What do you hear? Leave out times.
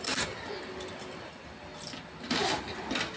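A person eating by hand: chewing and mouth smacks, with fingers picking food from a plate, heard as a handful of short sharp sounds.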